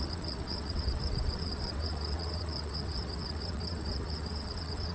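A cricket chirping steadily, about four to five pulses a second, over a low rumble. There is a faint soft knock about one and a half seconds in.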